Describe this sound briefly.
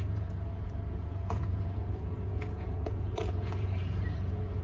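Sharp taps of a baseball during ground-ball fielding practice on asphalt.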